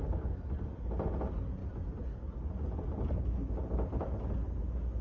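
Shonan Monorail 5000 series suspended monorail running on its rubber tyres inside the overhead beam: a steady deep rumble with rattling swells of running noise coming and going.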